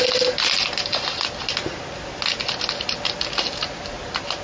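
Diamond-painting drills clicking against a plastic funnel tray and small storage pots as they are poured and pushed about: a patter of quick little clicks in three short spells.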